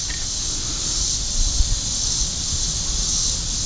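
Steady high hiss of insects in summer grass and trees, with a faint low rumble underneath.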